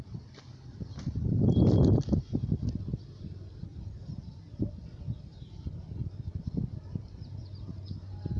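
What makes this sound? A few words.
rustling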